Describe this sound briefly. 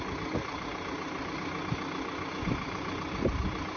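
Tractor engine idling steadily, with scattered sharp knocks now and then.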